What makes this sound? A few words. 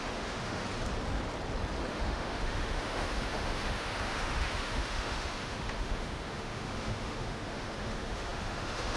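boat wake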